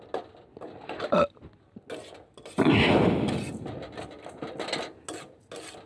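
A metal spoon scraping and stirring roasting mustard oil cake around a metal pan in short, repeated strokes; the stirring never stops, so the cake doesn't scorch. One louder, rough sound lasting about a second comes about two and a half seconds in.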